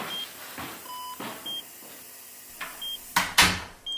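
Hospital patient monitor beeping in short high tones about every second and a half, with a lower tone about a second in. Soft rustling rushes of noise run between the beeps, and a louder rush of noise comes near the end.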